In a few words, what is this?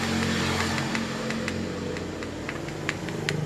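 amplifier speaker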